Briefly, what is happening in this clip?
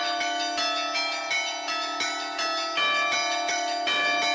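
Five church bells in D, cast by Barigozzi in 1952, struck by hand from a wooden baton keyboard that pulls their clappers against the hanging bells.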